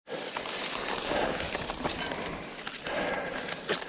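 Mountain bike tyres rolling over dry leaves and dirt on a climbing forest singletrack, with scattered clicks and crackles of leaves and twigs under the wheels. The rider breathes hard on the climb, with two louder breaths.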